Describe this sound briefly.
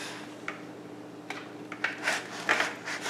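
Aluminium frame of an Anycubic Vyper 3D printer being handled and slid on a wooden table.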